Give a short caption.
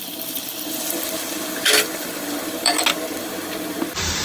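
Sweet corn kernels coated in cornflour and maida deep-frying in hot oil, a steady sizzle.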